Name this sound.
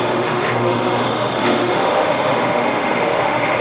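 mill drill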